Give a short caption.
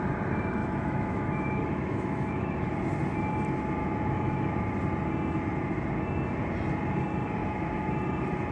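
Car ferry MV Isle of Lewis's engines and machinery running steadily: a loud, even rumble with a constant whine.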